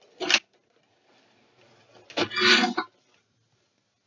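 Hands handling a plastic toy playset while its staircase is pressed flat. There is a brief scrape about half a second in, then a longer rustling scrape about two and a half seconds in.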